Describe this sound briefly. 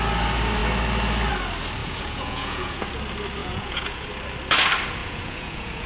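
A vehicle engine idling under a steady yard din, mixed with voices.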